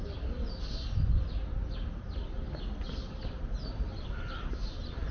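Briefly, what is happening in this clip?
Small birds chirping over and over in short, quick notes, against a steady low outdoor city rumble.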